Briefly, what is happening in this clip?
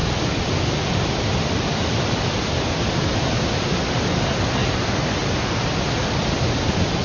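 Bou Sra waterfall running high in flood: a steady, even rush of heavy water pouring over the falls and down the river.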